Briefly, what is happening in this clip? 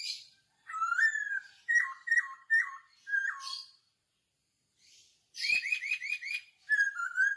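Caged poksay hongkong (a laughingthrush) singing loud, clear whistled phrases of repeated slurred notes, with short pauses between phrases.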